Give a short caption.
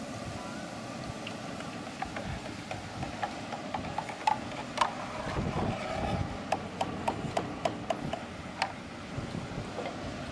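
Deep oil in a large iron kadai sizzling and bubbling hard as gram-flour batter drips through a perforated ladle into it, frying boondi.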